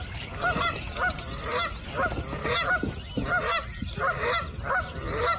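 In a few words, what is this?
goose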